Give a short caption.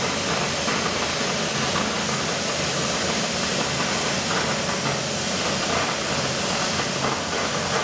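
Oxy-acetylene cutting torch with a 1½-inch-rated tip cutting through one-inch steel plate: a loud hiss of the cutting oxygen jet with an irregular sputtering, the sign of the right travel speed for a clean cut with very little slag.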